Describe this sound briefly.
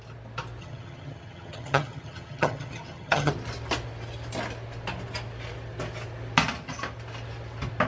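Irregular clinks, clicks and knocks of a fluorescent light fixture being pulled apart: the sheet-metal housing and plastic lamp holders knock about as the wiring is pulled out. A few sharper knocks stand out, over a steady low hum.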